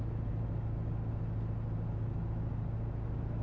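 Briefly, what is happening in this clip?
Scania 144's V8 diesel engine heard from inside the cab while the truck cruises, a steady low drone over tyre and road noise.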